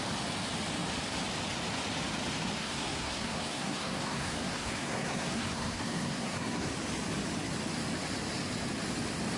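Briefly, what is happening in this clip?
Steady rush of running water from a mountain stream and waterfall, an even hiss-like noise with no break.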